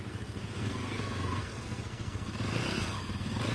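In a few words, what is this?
motorcycle engine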